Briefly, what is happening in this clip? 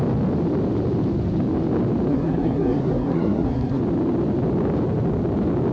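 Steady engine and road noise from inside a moving vehicle, with wind buffeting the microphone.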